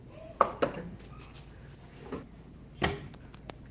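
Hard plastic knocks and clicks of a food processor's lid and bowl being handled, with two sharp knocks about half a second in and another knock followed by a few light clicks about three seconds in.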